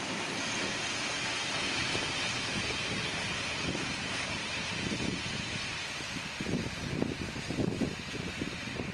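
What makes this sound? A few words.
freight train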